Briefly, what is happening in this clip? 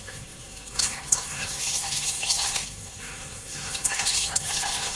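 Coconut milk trickling and splashing into a steel pot as wet ground coconut is squeezed by hand through a cloth.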